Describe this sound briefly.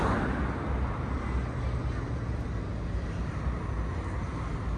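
City street traffic.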